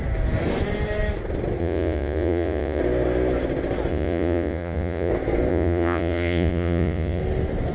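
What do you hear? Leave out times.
Aprilia SR125 scooter engine running and revving, its pitch rising and falling several times, over a heavy low rumble.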